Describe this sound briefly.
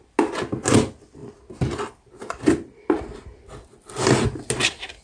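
A blade scraping and cutting along packing tape on a cardboard box, with irregular clicks, rubbing and tearing as the taped edge is slit and pulled open.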